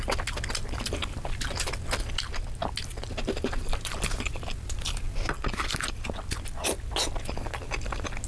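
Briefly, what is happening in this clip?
Close-miked hand-eating sounds: fingers squishing and scraping rice and egg curry on a plate, and mouthfuls being chewed, a dense, steady run of small wet clicks.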